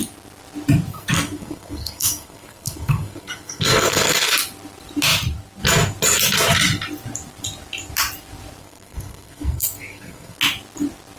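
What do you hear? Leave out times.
Plastic K'nex rods and connectors clicking and snapping together as they are fitted by hand, with irregular sharp clicks and short stretches of plastic pieces rattling as they are handled.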